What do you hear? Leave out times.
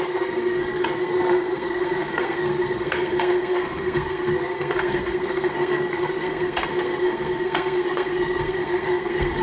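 KitchenAid Classic tilt-head stand mixer running steadily, its motor giving an even hum as the flat beater turns through stiff batter in the steel bowl. Irregular clicks and knocks come through the hum as chunks of chopped apple are tumbled into the batter.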